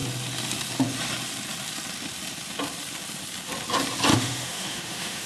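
Beef burger patties sizzling steadily on a gas grill over open flame, with a metal spatula knocking and scraping against the grill grates a few times as the patties are flipped.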